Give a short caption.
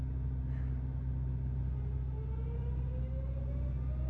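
Mitsubishi GTO-VVVF traction inverter and motors of a 3000A series subway car, heard from inside the car. A steady low running hum.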